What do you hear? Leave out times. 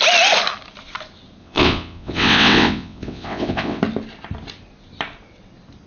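Cordless drill whirring in a few short bursts, its pitch rising and falling in the first, with clicks and rustles of handling in between.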